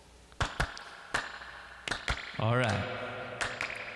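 A handful of sharp, irregular knocks and taps, with a short vocal sound about two and a half seconds in.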